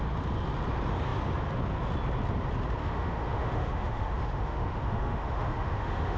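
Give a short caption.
Motorcycle riding along a highway.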